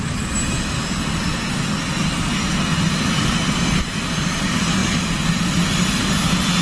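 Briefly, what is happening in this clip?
Airbus H130 (EC130) helicopter starting up on the ground: the turbine's whine climbs slowly in pitch as the main rotor spools up, over a low, steady drone that grows louder.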